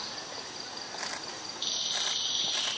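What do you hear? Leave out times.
Forest insects.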